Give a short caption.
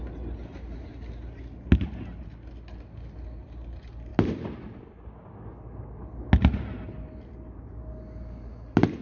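Brothers Pyrotechnics 'Whacky Tobacky' NOAB fireworks cake firing shell by shell.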